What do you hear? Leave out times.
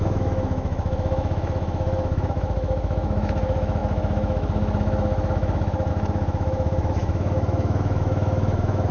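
Motorcycle engine running steadily as the bike rides along a dirt track, heard up close from the pillion seat.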